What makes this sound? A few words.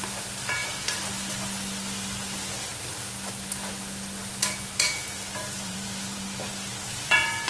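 frying pan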